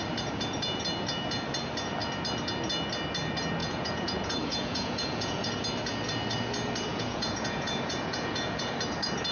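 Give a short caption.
Freight train rolling through a grade crossing, its wheels rumbling low on the rails, with the crossing's warning bell ringing rapidly and steadily over it.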